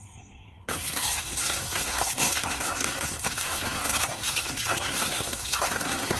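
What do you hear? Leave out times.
Water trickling quietly from a garden hose into a plastic kiddie pool with some splashing.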